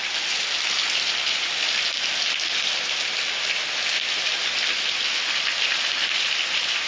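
Heavy downpour, a real gully washer: hard rain falling on trees and ground in a steady, dense hiss.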